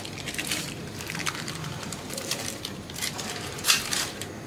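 Baking paper (butter paper) crinkling and rustling as it is peeled off the underside of a baked brownie: a string of short crackly rustles, a few louder ones about three and four seconds in.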